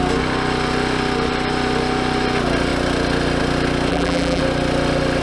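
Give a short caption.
Gas engine of a Ruggedmade hydraulic log splitter running steadily with a whine above it, its note dropping and recovering several times as the ram is loaded.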